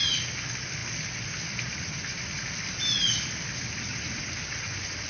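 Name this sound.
animal calls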